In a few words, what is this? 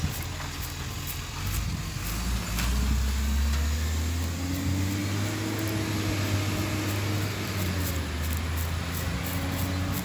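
garbage truck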